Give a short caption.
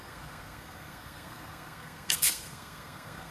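Handheld power ratchet run in short bursts to spin bolts out of a transmission top plate.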